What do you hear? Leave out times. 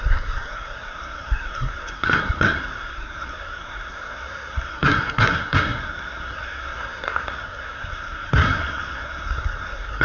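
Fireworks display: aerial shells bursting in irregular sharp bangs, about a dozen spread out.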